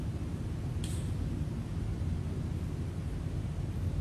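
Steady low rumble of room tone, with one faint click about a second in.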